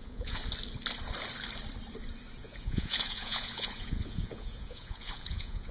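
A hooked bass splashing and thrashing at the water's surface as it is reeled in beside the boat, with the loudest bursts of splashing about half a second in and again around three seconds in.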